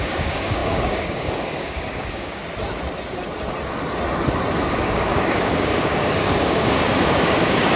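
Sea surf washing onto the beach, a steady rushing that swells slowly, with wind buffeting the microphone.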